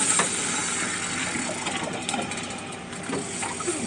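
Fishing reel clicking faintly and irregularly as a hooked fish pulls against the drag, over a steady hiss.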